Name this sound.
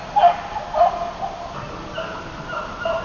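beagle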